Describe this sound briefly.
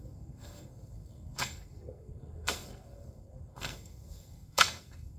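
Long-handled garden hoe chopping into weedy ground.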